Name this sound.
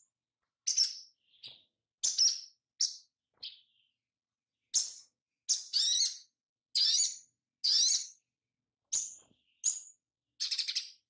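spiderhunter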